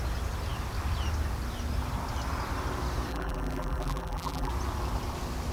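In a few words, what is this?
birds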